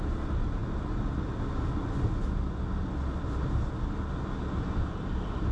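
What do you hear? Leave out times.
Steady low rumble of a car driving slowly: road and engine noise heard from inside the cabin.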